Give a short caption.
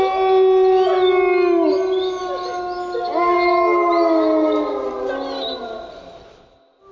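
Wolves howling in chorus: several long, overlapping howls at different pitches, some wavering and sliding down at their ends.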